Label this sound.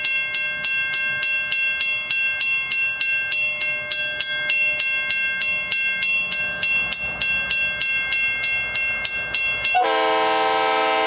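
train horn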